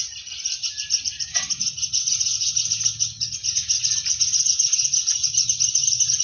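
A steady, high-pitched, rapidly pulsing chirring chorus of small animals, growing louder about three and a half seconds in, with a few faint chirps beneath it.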